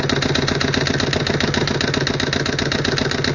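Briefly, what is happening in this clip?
Homemade flame-heated hot-air (Stirling) engine, built from scrap parts, running steadily with a fast, even mechanical clatter that does not change speed.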